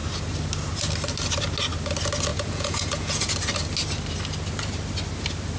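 A few faint, sharp clicks of hard plastic toy parts being handled as the round head of a toy figure is pulled off its body, over near silence.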